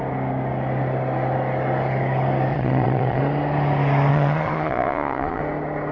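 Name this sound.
car engine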